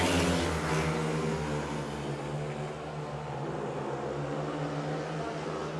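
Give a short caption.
Speedway motorcycles, 500 cc single-cylinder methanol-fuelled engines, racing together round the track in a steady multi-engine drone.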